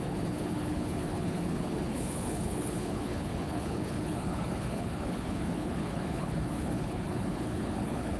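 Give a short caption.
Steady, loud drone of a running polypropylene staple fiber dry setting line: the dryer's belt-driven centrifugal blowers and motors, a low hum with a few held tones.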